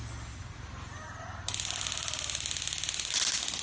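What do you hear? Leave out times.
Airsoft BB guns firing on full auto.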